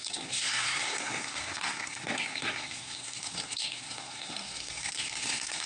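Onion and spice masala frying in oil in a steel pan, crackling steadily with a louder sizzle about half a second in. Several sharp knocks sound as two eggs are cracked and dropped into the hot pan.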